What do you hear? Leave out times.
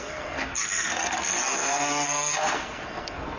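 Cutoff wheel cutting through rusty truck sheet metal, the last cut to free a rotted section for replacement.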